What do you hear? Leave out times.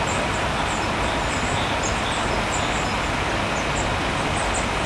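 Steady outdoor background noise with faint, high bird chirps scattered through it.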